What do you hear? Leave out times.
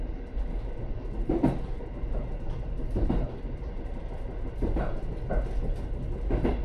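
A diesel railcar running along the line, heard from inside its rear cab.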